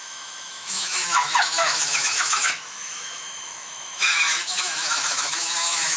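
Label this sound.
rotary tool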